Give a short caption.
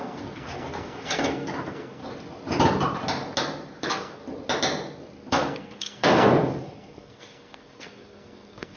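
Pliers working a metal ram's-head hood ornament loose from a truck hood: a run of irregular metal clicks, clinks and scrapes.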